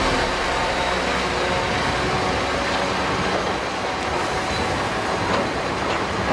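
Heavy diesel demolition machinery running steadily with a metallic rattling clatter, and a few sharp clinks near the end.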